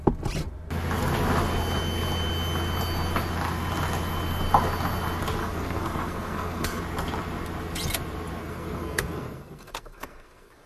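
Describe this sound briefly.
Old 120-volt, 40-amp DC charger humming under load while charging an electric car.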